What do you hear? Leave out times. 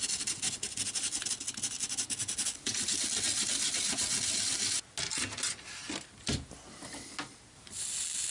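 Scratchy hissing from tool work on the corroded pads of a circuit board being cleaned with solder wick, flux and a soldering iron.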